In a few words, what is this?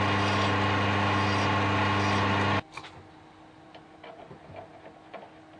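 lathe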